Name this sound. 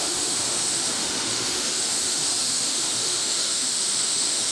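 turbine engine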